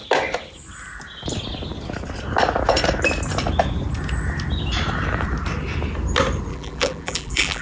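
Sharp plastic clicks as ignition coil packs and their wiring connectors are pressed into place on a BMW M52 straight-six, several single clicks a second or more apart. A low rumble of handling noise runs underneath from about one and a half seconds in.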